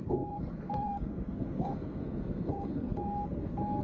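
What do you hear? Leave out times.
A paragliding variometer beeping its climb tone.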